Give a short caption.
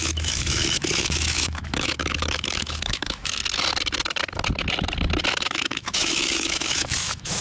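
Steel wire brush scrubbing the rusty steel backing plate of a drum brake in quick back-and-forth strokes, stopping briefly a few times, to clear away corrosion, old anti-seize and debris.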